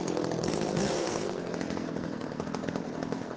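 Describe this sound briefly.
Solo 606 38cc two-stroke top-handle chainsaw running, revved up and down over and over with the throttle.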